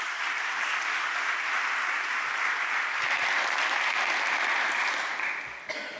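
Audience applauding, growing louder about three seconds in, then dying away near the end.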